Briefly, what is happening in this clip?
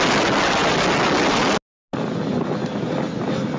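Side-by-side off-road vehicle driving fast on a dirt track, wind noise buffeting the open cab over the engine. The sound comes in several short clips that cut off abruptly, and in one the engine's pitch climbs and steps down as it revs.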